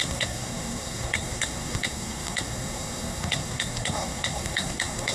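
Keyboard typing clicks in short, irregular runs, each click a sharp, alike tick.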